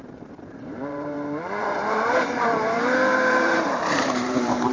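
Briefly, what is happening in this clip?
Snowmobile engine running steadily at a distance.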